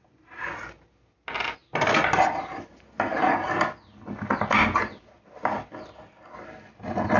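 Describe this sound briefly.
Large tailor's shears cutting through several folded layers of dress cloth on a wooden table: about a dozen separate cutting strokes with short pauses between them.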